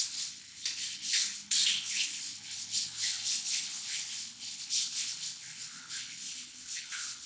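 Hands rubbing lotion into the skin of the forearms and elbows: repeated rubbing strokes of palm over skin, one sharper about one and a half seconds in.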